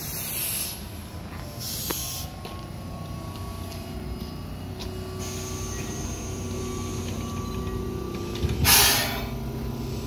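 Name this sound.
train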